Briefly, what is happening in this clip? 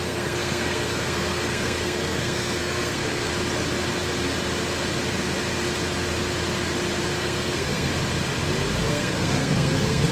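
Inside the cabin of a LiAZ 6213.21 articulated city bus idling in traffic: a steady engine and blower hum.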